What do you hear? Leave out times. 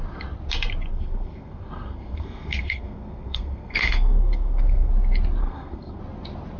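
Light metallic clicks and taps from handling a Vespa PX200 carburettor and a screwdriver while working its choke lever, scattered irregularly.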